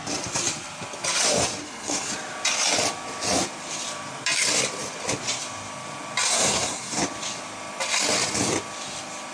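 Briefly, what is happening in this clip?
Handling noise.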